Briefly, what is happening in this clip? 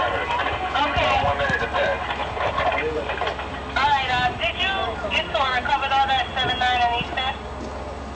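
Indistinct talking from people at the scene, no words clear, with scattered clicks and knocks.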